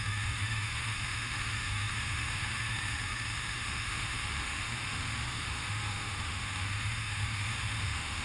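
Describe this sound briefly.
Steady wind rushing and buffeting over the camera's microphone during a descent under an open parachute, mostly a low rumble.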